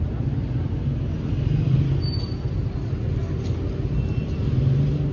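Cat purring steadily close to the microphone while it is stroked on the head, the purr swelling about two seconds in and again near the end.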